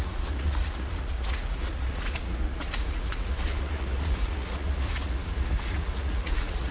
"Monday night walk in San Salvario, before first curfew night, in the time of COVID19": Soundwalk
Monday, October 26th 2020: first night of curfew at 11 p.m. for COVID-19 pandemic emergence. Round trip walking from my home in San Salvario district. Similar path as in previous Chapters.
Start at 10:47 p.m. end at 11:26 p.m. duration 38’40”
Path is associated with synchronized GPS track recorded in the (kmz, kml, gpx) files downloadable here:
Piemonte, Italia, 26 October 2020, 22:47